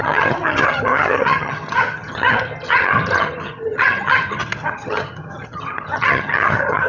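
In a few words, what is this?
dog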